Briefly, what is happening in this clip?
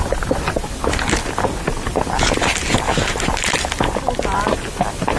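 Hoofbeats of a Tennessee Walking Horse and other trail horses walking on a dirt trail: a soft, uneven run of footfalls and knocks.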